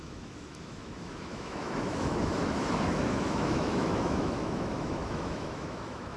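Surf on the beach: a wave breaks and washes in, swelling about one and a half seconds in and slowly fading. Wind rumbles on the microphone throughout.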